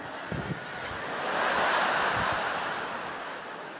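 A large arena audience laughing. The laughter swells to a peak about halfway through and then dies away.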